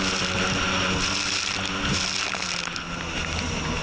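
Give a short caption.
Jet Mate jet boat's engine running steadily at speed, with bursts of water spray hissing against the hull several times as the boat cuts through the water.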